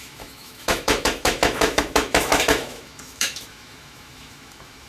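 An ink pad tapped quickly against a clear rubber circle stamp to re-ink it, a run of about a dozen sharp taps over two seconds, followed by one more tap.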